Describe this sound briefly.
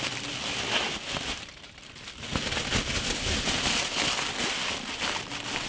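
Aluminium foil crinkling and crackling as it is unrolled from the roll and pressed around a bulky wrapped leg of lamb.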